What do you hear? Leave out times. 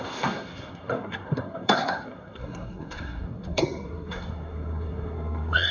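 Dishes and kitchen utensils clinking and knocking at irregular intervals.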